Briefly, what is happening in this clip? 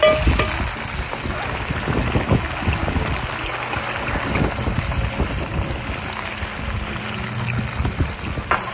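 Parboiled potatoes going into a wok of hot oil.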